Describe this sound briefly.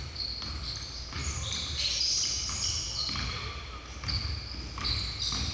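A basketball game on a hardwood gym floor: a ball bouncing, players' feet pounding, and many short high sneaker squeaks as players cut and stop.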